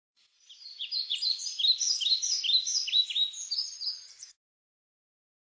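A bird chirping: a quick run of short, high, falling notes, about three a second, lasting some four seconds and stopping abruptly.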